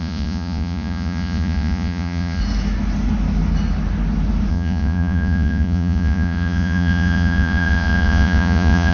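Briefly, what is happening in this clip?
Ex-Southern Railway EMD GP38-2 diesel locomotive approaching and passing at the head of a passenger train, its engine rumble growing louder.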